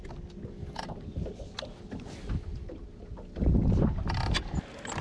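Wind buffeting the microphone on an open bass boat, with a strong gust a little past halfway and a faint steady hum fading out in the first half. A few light clicks come from handling the fishing gear.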